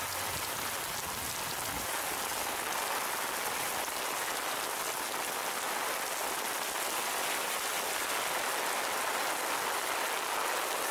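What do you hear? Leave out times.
Heavy rain pouring onto a paved road: a steady, dense hiss.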